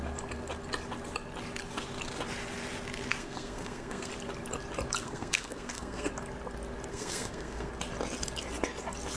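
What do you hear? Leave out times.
Close-miked wet chewing and biting of sticky, sauce-coated braised meat, with moist smacks and squishes as it is torn by gloved hands and bitten. A steady low hum runs underneath.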